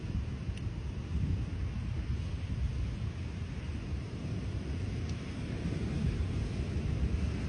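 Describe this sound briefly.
Wind buffeting the microphone, a rumbling, uneven noise, with surf breaking in the background.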